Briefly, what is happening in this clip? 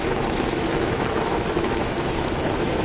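Noise of a Falcon 9 rocket's first stage, nine Merlin engines, climbing after liftoff.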